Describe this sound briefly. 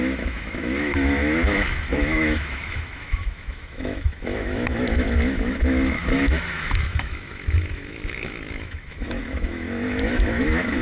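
Dirt bike engine ridden hard on a trail, its revs rising and falling over and over as the throttle is worked. A few sharp knocks come through along the way.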